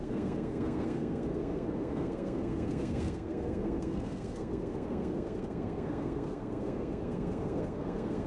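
Running noise of an SL X10 electric commuter train heard from inside the car: a steady low rumble of wheels on rails, with a few faint clicks.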